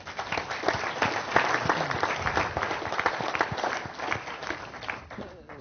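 Audience applauding: a dense patter of many hands clapping that thins out and fades away near the end.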